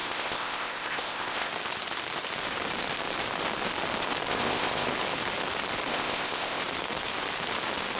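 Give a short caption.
Steady heavy rain pattering on a tent, with scattered individual drops.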